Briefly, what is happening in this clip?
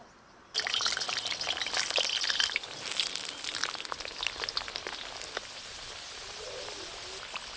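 Sunflower oil trickling into a cast-iron wok.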